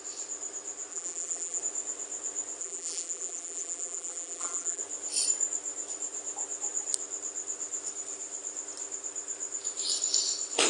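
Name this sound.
cricket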